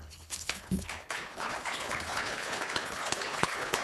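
A small group applauding with hand claps, starting up about half a second in and building to steady clapping.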